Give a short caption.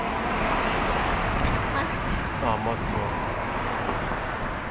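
Road traffic on a city street.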